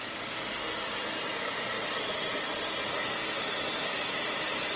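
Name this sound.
hair dryer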